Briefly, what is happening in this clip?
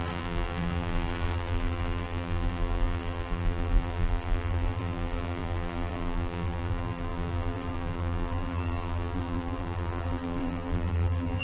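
City bus engine running at idle, a steady low hum under the general street traffic noise.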